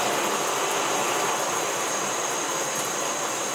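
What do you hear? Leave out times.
Shower spray running steadily, water falling onto soaked denim jeans and into a bathtub.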